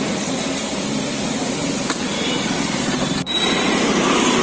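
Steady road traffic noise, with vehicle engines running nearby. The sound drops out for an instant about three and a half seconds in.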